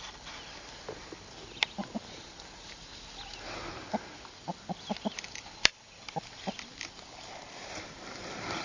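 Rooster clucking: short low clucks, some in a quick run of about four a second. A single sharp click a little past the middle is the loudest sound, with soft rustling in the grass between the clucks.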